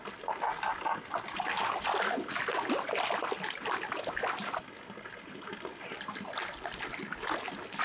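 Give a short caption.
Water trickling and splashing irregularly as live fish are scooped and sorted in water.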